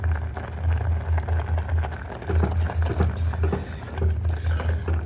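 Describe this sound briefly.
Steel ladle stirring and scraping through thick simmering rice kheer in a steel pot, with small clinks of metal on metal against the pot's side, over a low hum.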